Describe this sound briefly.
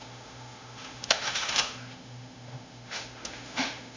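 Sony EV-C3 8mm VCR's front-loading cassette mechanism working on eject.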